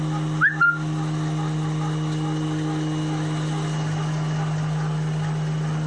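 A four-lane V-fold hand towel paper folding machine running: a steady electric hum with a faint regular ticking, and a brief sharp squeak about half a second in.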